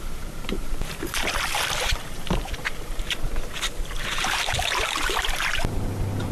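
Seawater sloshing and slapping against the hull of a drifting boat, with scattered knocks and clicks. About six seconds in it cuts off suddenly and a steady low hum takes over.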